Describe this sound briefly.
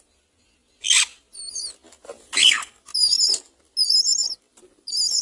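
Great myna nestlings begging.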